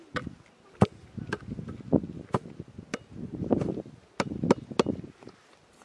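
A soccer ball being bounced off a person's head and hands: a string of sharp thumps, about two a second, that stops about five and a half seconds in.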